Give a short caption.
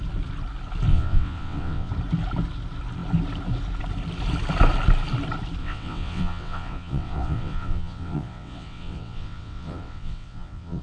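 Water rushing and gurgling along the hull and amas of a Hobie Tandem Island sailing kayak under way, with small waves slapping irregularly against it and a low rumble.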